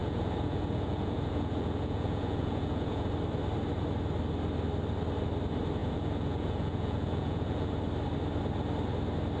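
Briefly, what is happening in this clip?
Robin DR400/180's 180 hp Lycoming four-cylinder engine and propeller droning steadily in cruise flight, an unchanging low drone with a steady hum over it.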